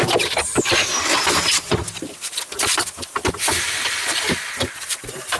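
Irregular metallic knocks and clatter as a wheel with its tyre is handled and set down on a tyre-changing machine's turntable, with a brief hiss about three and a half seconds in.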